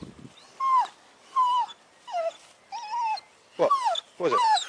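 Dog whining in a string of short, high calls, each one dropping in pitch, about one every 0.7 seconds, as if talking to its owner.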